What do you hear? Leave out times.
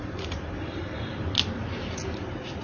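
Kitchen knife slicing the stem ends off firm raw green mangoes, a few short crisp cuts through the skin and hard flesh, over a steady low hum.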